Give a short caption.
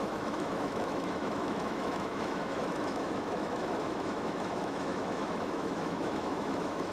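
Steady running noise of a Class 87 electric locomotive at speed, heard from inside the cab: wheels on rail and machinery.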